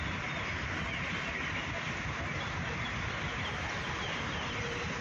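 Steady outdoor background noise with a low rumble, like distant city traffic or wind on the microphone, and a few faint high bird chirps.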